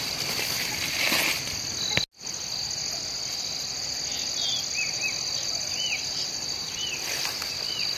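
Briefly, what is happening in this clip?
Steady high-pitched chorus of insects.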